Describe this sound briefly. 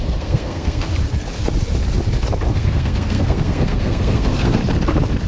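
Wind rushing over the camera's microphone on a mountain bike going down a trail, with tyres and bike clattering over rough ground.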